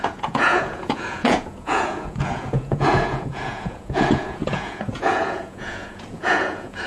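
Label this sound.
breathing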